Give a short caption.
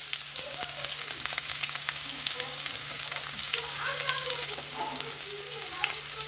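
Sliced onions frying in hot oil in a frying pan: a steady sizzle with frequent small crackles and pops.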